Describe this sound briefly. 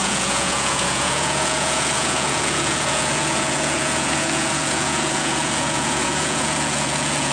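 Kubota L5018 tractor's diesel engine running under load as it drives a rotary tiller through a flooded paddy field. The engine speed drops and picks back up several times.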